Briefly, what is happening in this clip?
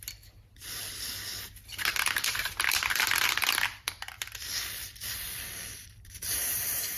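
Würth aerosol spray can hissing as it sprays lubricant into a ratchet head.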